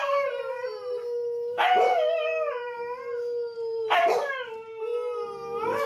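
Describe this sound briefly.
Siberian husky howling: a run of long drawn-out howls.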